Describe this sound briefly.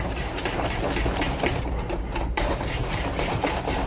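A spoon stirring and scraping thick semolina halva around a metal pot in quick, steady strokes.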